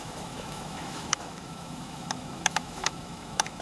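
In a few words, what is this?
clicks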